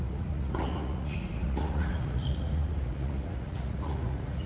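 Tennis rally: a ball struck by rackets and bouncing on the court, heard as several sharp knocks, most of them close together in the first half, over a steady low rumble.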